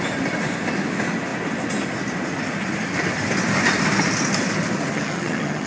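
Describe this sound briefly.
Norfolk Southern freight locomotive's multi-note air horn sounding a grade-crossing signal: a long blast, a short one.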